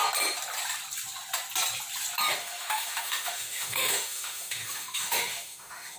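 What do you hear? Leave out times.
Steel dishes and utensils clanking against each other and a stainless steel sink while being washed under a running tap, with water splashing. Several sharp clanks come at irregular intervals over the steady sound of running water.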